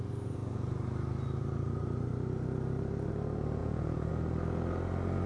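Yamaha R15 V3's 155 cc single-cylinder engine pulling steadily under acceleration, its pitch and loudness rising gently as the bike gains speed.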